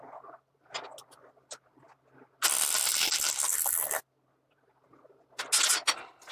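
Electric arc welding on steel flat bar: a crackling, sizzling arc held for about a second and a half, a short tack weld. Light metal clinks of the bars being handled come before it, and a few sharp clanks follow about six seconds in.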